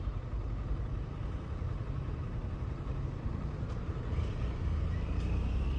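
Motorcycle engine idling with a steady low rumble, with another motorcycle passing close by between about three and a half and five and a half seconds in.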